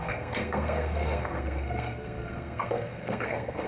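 Metal ladle stirring in an aluminium pressure cooker, with a few sharp clinks of metal on metal over soft scraping.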